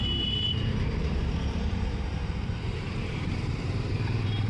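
Street traffic running past a roadside stall, a steady low engine rumble. A loud, high, steady beep sounds for under a second just after the start, and a fainter one comes near the end.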